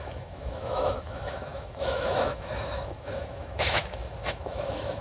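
A tired person's heavy breathing while hiking uphill: a few soft breaths, with one short, loud burst about four seconds in.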